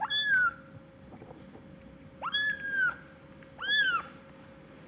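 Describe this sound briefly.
Young kitten mewing over and over.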